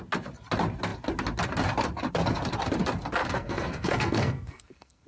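Goat kids' hooves clattering on a corrugated metal shed roof as they run and jump: a dense run of knocks and taps for about five seconds, then a few scattered taps.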